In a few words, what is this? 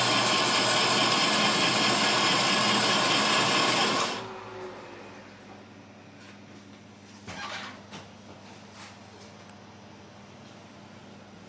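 ice shaver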